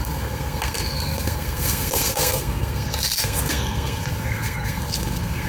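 A few short, sharp clicks and knocks over a steady low hum, the loudest about two and a half seconds in.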